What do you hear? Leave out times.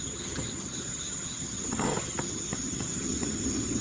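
Insects calling steadily: a high, even tone with a faint regular pulsing. A few light knocks.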